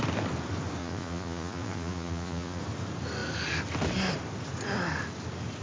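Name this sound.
ambience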